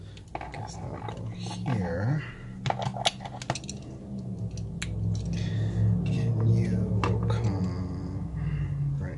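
Small clicks and taps of wire leads and crimp terminals being handled and fitted into a plastic power-strip housing. Under them runs a man's low wordless voice that wavers in pitch.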